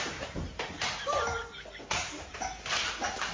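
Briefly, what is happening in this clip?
Rubber screaming chickens squawking, mixed with repeated sharp slaps and thuds.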